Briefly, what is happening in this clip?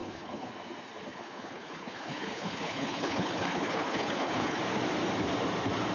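A diesel multiple unit passing close on the platform line.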